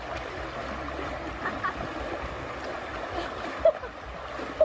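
Shallow water churning and washing as a person wades and lunges through it with a cast net, with two brief sharp sounds about a second apart near the end.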